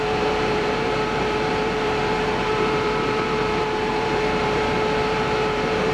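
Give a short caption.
Fume extractor fan and hot-air rework station blower running together at 75% airflow: a steady hiss with a few steady whining tones.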